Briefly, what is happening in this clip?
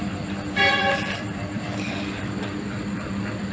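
A steady low mechanical hum runs throughout.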